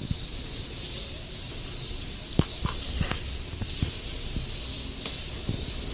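Soft rustling of a tissue rubbing a young kitten's fur, with scattered light clicks and taps from handling.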